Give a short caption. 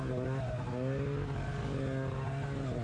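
Snowmobile engine running under the rider.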